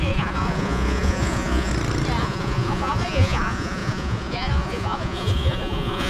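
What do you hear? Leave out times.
Steady road traffic of motorbikes and cars passing on a busy city street, with voices talking close by.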